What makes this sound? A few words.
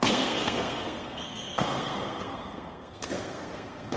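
badminton racket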